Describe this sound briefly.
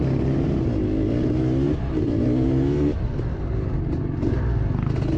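Honda CR500's two-stroke single-cylinder engine running hard under way, its pitch rising and falling again and again as the throttle is opened and eased off.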